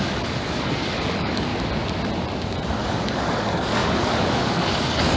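Steady wash of heavy storm surf with rain falling, an even, unbroken noise.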